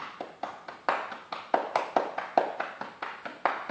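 Cupped hands clapping rhythmically on a patient's chest wall, about five even pats a second: manual chest percussion, used to loosen lung secretions for airway clearance.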